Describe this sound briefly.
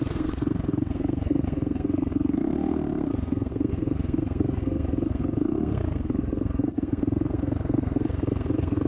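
Turbocharged 2021 Yamaha YZ450F single-cylinder four-stroke dirt bike being ridden, its engine running loud throughout, revving up and easing off again and again as the throttle is opened and closed.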